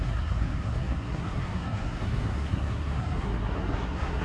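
Steady road-traffic noise heard from a moving scooter in a traffic jam: engines and a low rumble from the vehicles alongside, including a truck close by.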